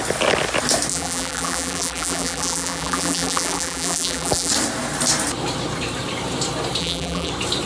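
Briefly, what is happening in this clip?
Shower running, water spattering and splashing irregularly.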